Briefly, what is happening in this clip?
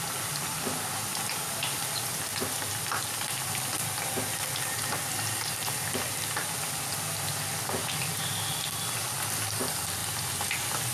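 Potato and onion pakoras deep-frying in hot oil in a kadhai: a steady sizzle with frequent small pops and crackles, as a slotted spoon stirs and turns them in the oil.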